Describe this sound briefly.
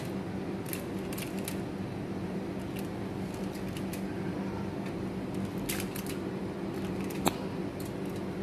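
Steady low hum with scattered light clicks and crinkles from a plastic sauce squeeze bottle and aluminium foil being handled.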